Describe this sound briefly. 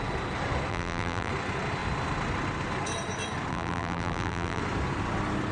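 Diesel engines of heavy construction machinery, loaders and a crane truck, running steadily.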